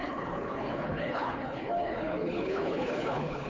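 Indistinct chatter of several students talking at once, with no words clear.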